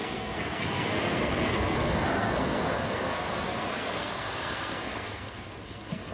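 Small ocean waves washing up a sandy beach: the rush of a wave swells over the first couple of seconds and then slowly fades.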